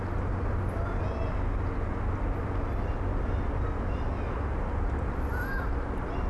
canal, Drava river, Zrkovci, Slovenia - above small bridge